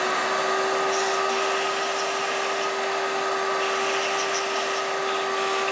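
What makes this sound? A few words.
vacuum cleaner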